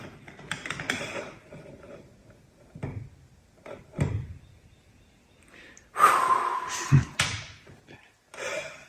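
Scattered light taps, clicks and a thunk of small metal parts and tools being handled while a wrist-pin clip is worked into a piston. A short rushing noise comes about six seconds in, with a dull thud just after it.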